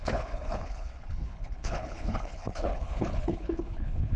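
Water splashing and sloshing as a bamboo polo fish trap is plunged repeatedly into shallow flood water, with several sharp splashes, over a steady low wind rumble on the microphone.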